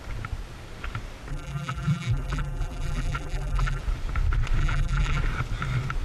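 Mountain bike riding down a dirt trail: tyres rumbling over the ground and wind on the microphone, with sharp rattling clicks from the bike. It is loudest about four and a half seconds in, with two hard clacks.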